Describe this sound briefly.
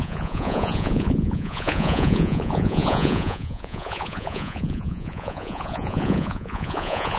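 Wind buffeting the microphone in gusts.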